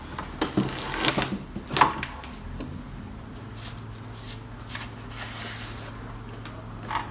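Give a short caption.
Knocks, taps and rustles of paper stacks and card notebook covers being handled and squared on a manual guillotine paper cutter.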